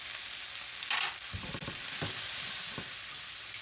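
Shrimp frying in olive oil with garlic in a nonstick pan, a steady sizzling hiss. A few light knocks and clatters come in the middle.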